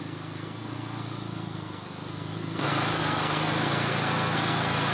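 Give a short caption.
2015 Audi A3's engine running as the car drives slowly up the driveway, getting louder as it approaches.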